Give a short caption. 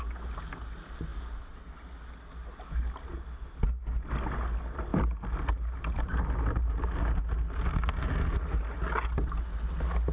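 Surf and whitewater churning and splashing around a sea kayak's bow, with a steady low rumble beneath.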